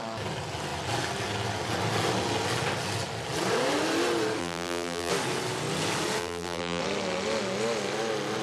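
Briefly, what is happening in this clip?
Several demolition derby cars' engines revving up and down at once. The sound jumps abruptly a few times as one clip cuts to the next.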